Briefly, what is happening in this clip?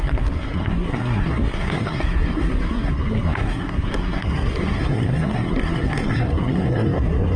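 Wind buffeting an action camera's microphone on a mountain bike riding down dirt woodland singletrack, with rattles and knocks from the bike over the rough trail.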